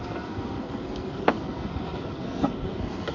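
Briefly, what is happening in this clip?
Wind buffeting the microphone over the sea noise around a small open boat in rough weather, with a few sharp knocks.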